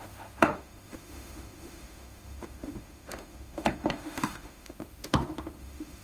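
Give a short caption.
Metal terminal enclosure being opened by hand and its front panel, with keyboard and circuit boards attached, lifted out: scattered light clicks and knocks of the metal parts being handled.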